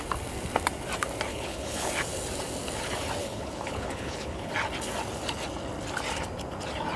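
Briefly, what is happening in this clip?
Food frying in a small pan: oil crackling and spattering with many sharp, irregular pops over a sizzle.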